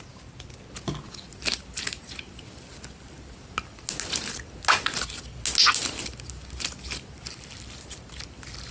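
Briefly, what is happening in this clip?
Glossy slime being squished and stretched by hand, giving sticky crackles and small wet pops.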